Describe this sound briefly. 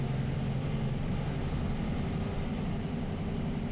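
Interior sound of a MAN NG313 articulated bus on the move: its MAN D2866 six-cylinder diesel (310 hp) and ZF 5HP592 five-speed automatic gearbox running as a steady drone heard from the passenger cabin, with the engine note shifting slightly in pitch now and then.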